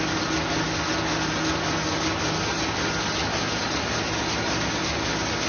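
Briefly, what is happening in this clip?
Heidelberg GTO 52 offset printing press running with a numbering attachment, a steady, even clatter of the machine cycling over a constant hum.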